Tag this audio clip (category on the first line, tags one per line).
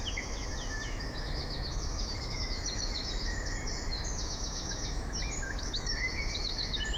Soundscapes > Nature
soundscape
meadow
raspberry-pi
natural-soundscape
nature
phenological-recording
field-recording
alice-holt-forest